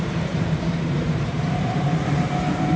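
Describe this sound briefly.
Steady indoor background noise with a continuous low hum, with faint thin tones drifting in and out above it.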